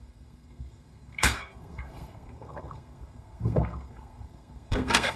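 Someone drinking from a water bottle, with a single sharp knock about a second in. Near the end, louder noisy sounds start and then break off.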